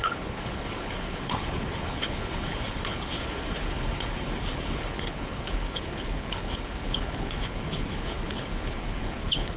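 Pickleball rally: paddles striking a plastic pickleball, a string of sharp pocks every second or so, with fainter ticks between; the hardest hits come just after the start and near the end.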